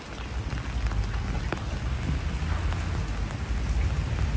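Steady rain falling, with a single sharp drip tick about one and a half seconds in.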